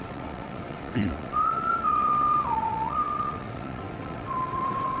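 A person whistling a tune, one clear note line stepping up and down in pitch, starting about one and a half seconds in, breaking off briefly and picking up again near the end. Under it runs the steady hiss of a Jetboil Sol gas stove's burner heating water.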